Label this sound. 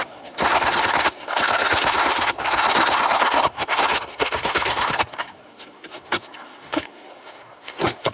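hand saw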